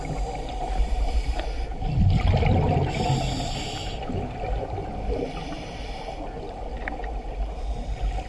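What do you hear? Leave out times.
Scuba diver breathing through a regulator, heard underwater.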